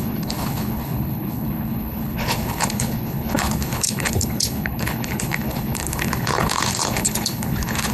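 Plastic courier mailer bag crinkling and rustling as it is handled, with a run of sharp crackles and clicks that is loudest about six and a half seconds in, over a steady low hum.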